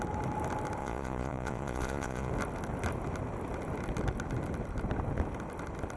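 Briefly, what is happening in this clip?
Riding noise from a camera mounted on an electric bike: steady wind and tyre rumble with frequent knocks and rattles over rough pavement.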